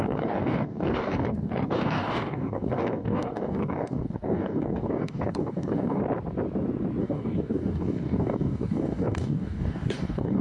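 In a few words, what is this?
wind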